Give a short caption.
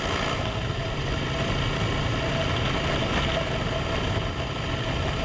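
Harley-Davidson motorcycle's V-twin engine running at a steady cruise under way, with a rush of wind and road noise over it.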